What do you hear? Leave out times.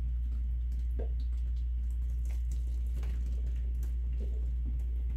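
Acrylic pour paint dripping off the edges of a tilted canvas onto plastic sheeting: scattered soft drips and ticks over a steady low hum.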